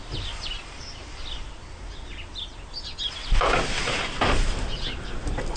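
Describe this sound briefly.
Birds chirping in the background.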